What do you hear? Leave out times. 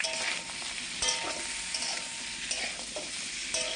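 Pork pieces and sliced onions sizzling in a hot metal wok, with a metal spatula scraping and clicking against the pan as they are stirred.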